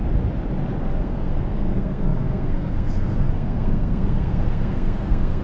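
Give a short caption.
Steady low rumble and hiss of a cruise ship under way, its engines and ventilation heard from an open upper deck.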